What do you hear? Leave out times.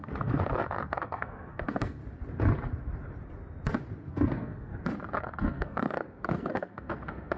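Aerial firework shells bursting in quick succession: a dense, irregular run of bangs with crackling between them.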